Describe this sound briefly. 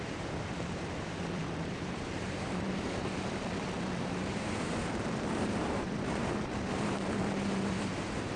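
Wind rushing over the onboard camera of an electric RC model plane, a ParkZone T-28 Trojan.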